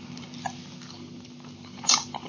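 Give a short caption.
A person biting and chewing a slice of stonebaked four-cheese pizza.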